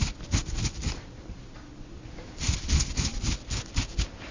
Itching Skin
A person itching/scratching their skin.
Scratching-skin, Skin, OWI, Itching-skin, Itchy, itching